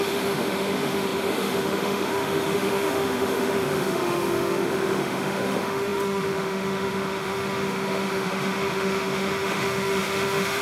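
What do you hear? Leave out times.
Claas Jaguar 980 self-propelled forage harvester running under load, chopping standing corn for silage: a steady machine drone with a strong steady hum.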